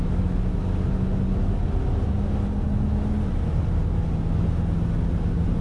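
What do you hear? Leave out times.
Suzuki Cappuccino's 657 cc turbocharged three-cylinder engine pulling hard on track, heard inside the cabin over a heavy rumble.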